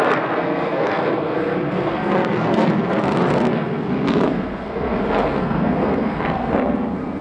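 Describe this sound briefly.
Loud jet noise from the F-35A Lightning II's single F135 afterburning turbofan as the fighter manoeuvres overhead. The noise has a phasing quality.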